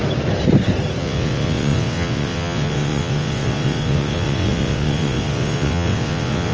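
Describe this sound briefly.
Steady low drone of heavy machinery running on site.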